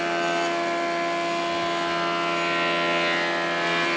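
Band saw running with its blade cutting through a thick wooden board: a steady motor hum with the hiss of the blade in the wood.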